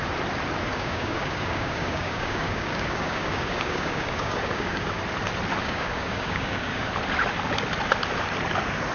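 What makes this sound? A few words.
stream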